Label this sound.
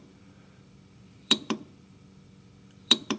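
keypad button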